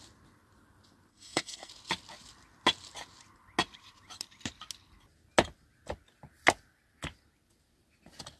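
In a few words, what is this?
stones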